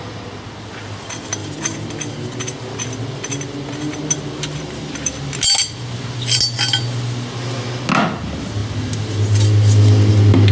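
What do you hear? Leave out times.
Opel Corsa C ignition coil pack, with its metal mounting rail, being handled and pressed back onto the spark plugs.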